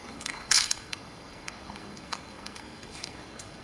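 Canon S100 compact camera taking a photo: a short shutter click about three-quarters of a second in, followed by a few fainter ticks. The camera is firing again with its replaced lens barrel.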